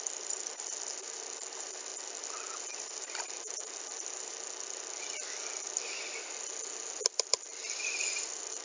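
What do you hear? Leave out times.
Steady high-pitched hiss over a faint low hum.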